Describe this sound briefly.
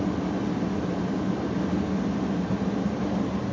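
Wirtgen W 210 i cold milling machine running steadily: a loud, even diesel drone with some mechanical rattle, its conveyor belt running.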